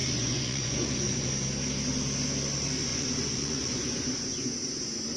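A steady, even engine drone that fades near the end, over the constant high-pitched chirring of insects.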